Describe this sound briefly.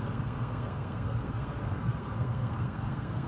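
Boat engine running steadily, a constant low hum.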